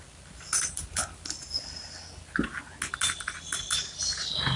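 Ballpoint pen writing on paper: faint scratchy strokes and small taps in short clusters.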